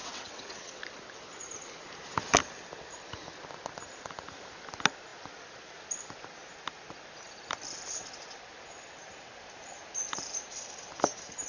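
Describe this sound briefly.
Scattered sharp clicks and taps from the fly rod, reel and line being handled.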